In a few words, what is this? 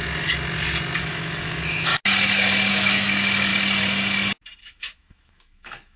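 drill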